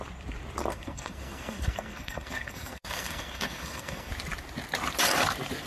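Scattered shuffling, small knocks and rustling as men handle the lowering straps under a coffin at a graveside, with one brief loud rustle a little after four and a half seconds in.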